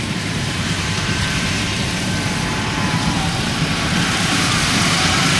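Yanmar AW82V combine harvester's diesel engine running steadily as it works the rice field, a continuous low hum.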